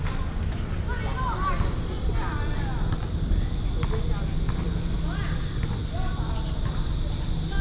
Haishan Rd., Tucheng Dist. - In the small park
In the small park, Close to school, Bird calls, Cicadas called
Binaural recordings
Sony PCM D50 + Soundman OKM II